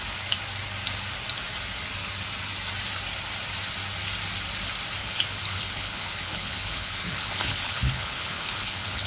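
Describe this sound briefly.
Raw chicken-mince kababs shallow-frying in a little hot oil in a pan.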